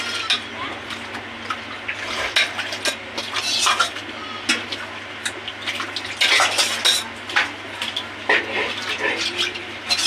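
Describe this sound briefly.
Steel ladle clinking and scraping against a stainless steel bowl and a large steel pot as mint chutney is scraped out and stirred into pani puri water, in scattered short clinks and scrapes.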